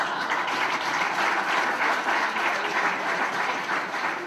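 Audience applauding: many people clapping at once, a dense steady patter that eases off slightly near the end.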